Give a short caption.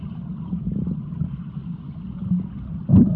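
Muffled underwater sound picked up by a submerged camera: a steady low rumble of moving water, with about seven short louder surges of swirling water and thumps scattered through it.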